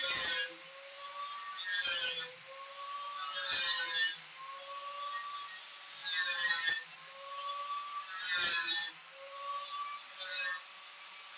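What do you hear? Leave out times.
Angle grinder with a thick 1.9 mm Rhodius cut-and-grind disc cutting through steel wire mesh. The motor's steady whine dips a little each time the disc bites.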